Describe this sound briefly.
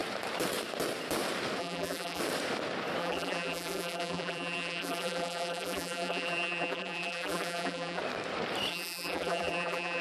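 Consumer fireworks going off without pause: a dense, continuous run of bangs and crackles from bursting stars and launching comets.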